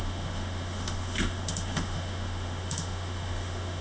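A few faint, scattered computer mouse and keyboard clicks, made while a program is started and a browser is brought up, over a steady low electrical hum.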